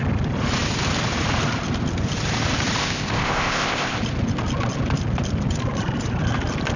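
Impact wrench hammering in several bursts of about a second each, loosening the starter and top transmission bolts, with sharp metallic clicks between the bursts.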